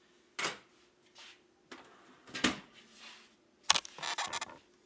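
Several sharp clunks and knocks of things being handled on an electric stove top, with quieter rustling between them. The loudest knock comes about two and a half seconds in.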